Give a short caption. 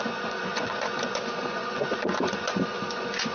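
Plastic ink cartridges being pressed into the print-head carriage of an Epson XP-970 printer: a series of irregular clicks and snaps as each one locks into place, over a faint steady hum.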